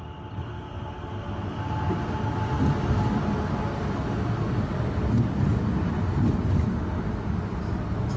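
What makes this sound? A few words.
electric train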